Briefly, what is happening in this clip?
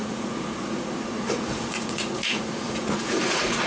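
Irregular sharp clicks and taps.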